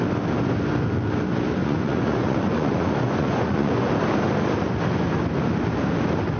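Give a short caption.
Motorcycle on the move.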